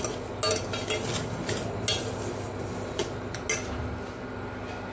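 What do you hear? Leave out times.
A metal spoon stirring and scraping dry sugar and tea leaves in a heavy pot.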